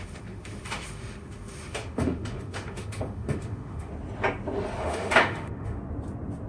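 Knocks, clicks and rustling as a computer monitor and its cables are set down and shifted into place on a desk, with the sharpest knock about five seconds in.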